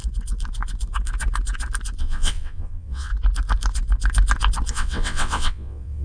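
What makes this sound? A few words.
spatula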